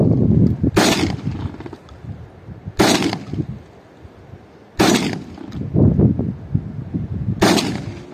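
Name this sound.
shotgun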